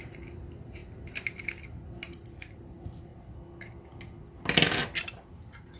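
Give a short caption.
Small screwdriver turning the tiny screws of an aluminium M.2 NVMe SSD enclosure: light metallic ticks and scrapes.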